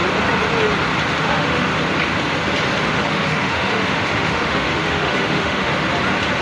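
Indistinct voices over a steady, even background noise that runs without a break.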